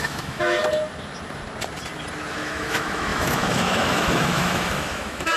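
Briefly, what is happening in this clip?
Road traffic passing, with several short vehicle horn toots.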